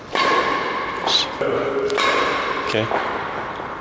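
Badminton racket hitting a shuttlecock with backhand strokes, twice about two seconds apart, each a sharp crack followed by a ringing tone that hangs in the large hall.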